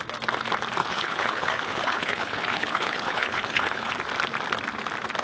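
Large crowd applauding with many hands clapping at once, a steady dense patter that starts just as the band's final chord is cut off.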